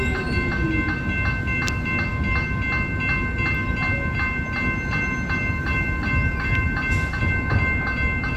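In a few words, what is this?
crossing bell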